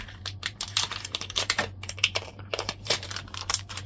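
Small plastic packaging being handled: an irregular run of light clicks and crinkles as fingers work with the tiny embellishments.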